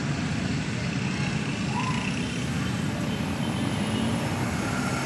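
Steady rumble of city traffic, vehicles heard together as one continuous wash of noise.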